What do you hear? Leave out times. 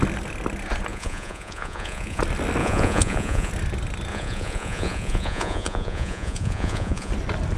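Mountain bike descending a dirt forest trail at speed: tyres rumbling over the dirt, wind buffeting the camera's microphone, and the bike clattering over bumps with many short clicks and rattles.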